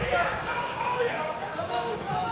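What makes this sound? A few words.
punches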